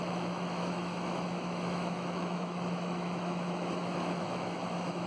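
Metro train standing at the platform with its doors open, its on-board equipment running: a steady hum under an even rushing noise.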